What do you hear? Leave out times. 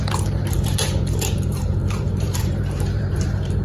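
English springer spaniel crunching and chewing a raw chicken wing, its bones cracking in a steady run of wet, irregular crunches.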